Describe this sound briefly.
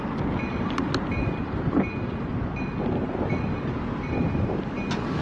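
Bicycle rolling on asphalt.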